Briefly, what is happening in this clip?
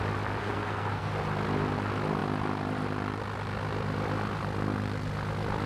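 Cessna 185's propeller-driven piston engine catching just after starting and settling into a steady idle.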